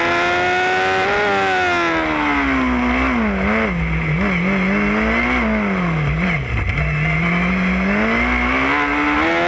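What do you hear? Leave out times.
Formula SAE race car engine recorded on board, revving up and down as the car accelerates and brakes through the cone course.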